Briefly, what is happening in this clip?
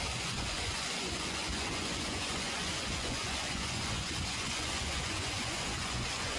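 Acquafraggia waterfall close by.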